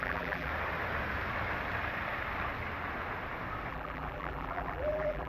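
Steady rushing noise with a low hum beneath, and a brief high chirp about five seconds in.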